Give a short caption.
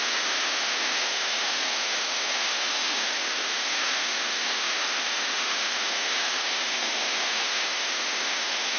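Water cascading down a stepped stone reservoir overflow spillway.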